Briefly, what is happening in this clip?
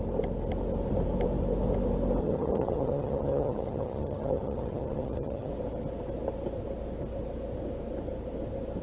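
Nissan Qashqai rolling slowly over a dirt and gravel track, its engine running low with small stones crackling under the tyres.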